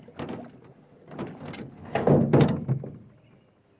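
A run of knocks, clunks and thumps against an aluminum jon boat's hull as things are handled in the boat, the heaviest thuds coming about two to three seconds in, then dying away.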